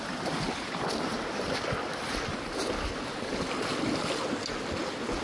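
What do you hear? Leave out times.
Shallow stream rushing steadily over stones.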